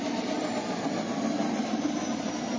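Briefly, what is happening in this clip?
Diesel locomotive approaching, loud and growing louder.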